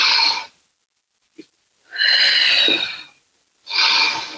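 A woman breathing audibly while she exercises. There are three separate breaths, each under a second or so, with silence between them.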